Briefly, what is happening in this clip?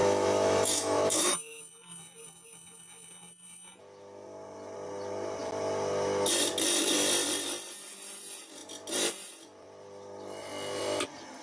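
Electric circular-saw-blade sharpening machine's motor running steadily, with a few short hissing grinds as the grinding wheel is brought against the saw blade's teeth.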